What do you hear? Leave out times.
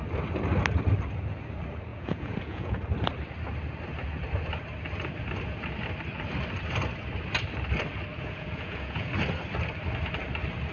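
Safari vehicle driving along a dirt forest track: a steady rumble of engine and tyres on the rough road, with wind noise on the microphone and scattered knocks from bumps.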